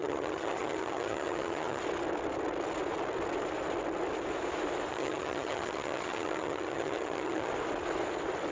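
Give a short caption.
Steady wind and road noise inside a moving car with a window open.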